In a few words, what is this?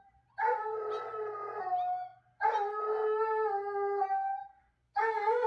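dog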